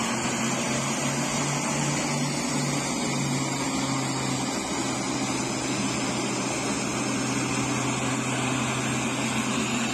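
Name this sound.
airplane engine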